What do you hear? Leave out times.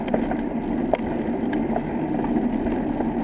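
Steady rumbling noise from a camera travelling along a brick-paved path: wind on the microphone and wheels rolling over the paving, with scattered small clicks.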